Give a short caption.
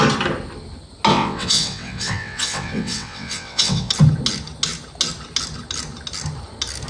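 Hand ratchet wrench clicking in runs of quick ticks as bolts on a tractor's alternator mount are turned, with a few louder knocks of metal tools.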